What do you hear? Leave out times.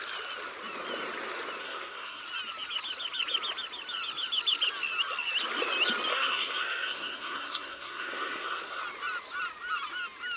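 A flock of birds calling.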